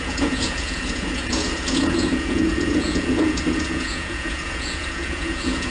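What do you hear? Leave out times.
Kitchen tap running steadily into a stainless steel sink while a raw mackerel fillet is rinsed under it by hand, with small irregular splashes as the water breaks over the fish and hands.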